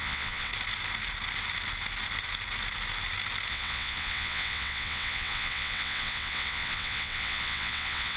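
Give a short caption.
Cessna 170B's engine and propeller running steadily, heard through rushing wind on a microphone mounted outside on the fuselage.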